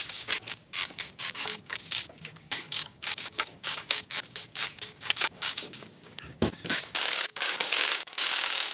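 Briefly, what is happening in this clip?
Hand ratchet clicking in quick runs as the rocker arm bolts are backed out of an LS3 V8's cylinder head, with sharp metal clinks between runs as parts are handled.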